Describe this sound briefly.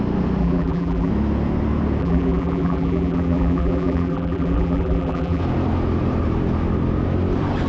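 Onboard sound of a go-kart engine running at racing speed, its pitch rising and falling as the kart accelerates out of corners and lifts into them.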